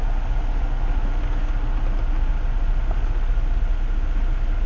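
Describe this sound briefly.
Car engine idling, heard from inside the cabin as a steady low hum.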